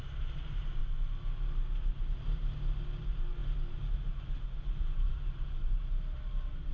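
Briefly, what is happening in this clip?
Case 580 backhoe's diesel engine running under load while pushing snow, heard from inside the cab, with a steady whine over the engine note.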